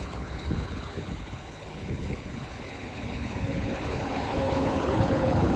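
Road traffic noise: a steady rumble of engines and tyres that grows louder over the last few seconds as a heavy vehicle approaches.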